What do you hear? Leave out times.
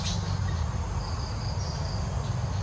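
Outdoor ambience: a steady low rumble under many short, high chirps and trills scattered throughout.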